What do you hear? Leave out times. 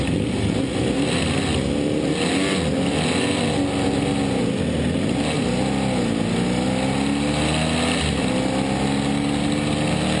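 Onboard sound of a road-racing motorcycle's engine under way on track.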